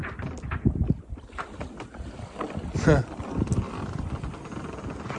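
Sailboat rocking on a slow swell in near calm: irregular knocks and creaks from the boat and its sail shaking, over a low, uneven rumble.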